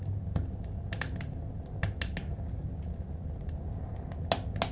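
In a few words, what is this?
crackle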